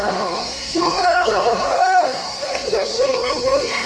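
Several people talking at once nearby, their voices overlapping, with a steady high hiss underneath.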